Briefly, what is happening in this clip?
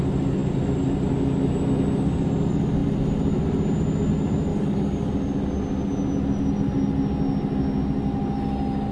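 MAN Lion's City city bus (NÜ 323) on the move, heard from inside: engine and drivetrain running steadily.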